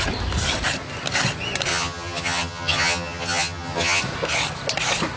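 Julienne peeler shredding a carrot: the serrated blade rasps down the carrot in quick repeated strokes, about two to three a second.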